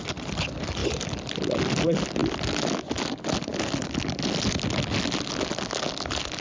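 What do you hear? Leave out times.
Thin plastic Happy Meal toy bag being crinkled and torn open by hand.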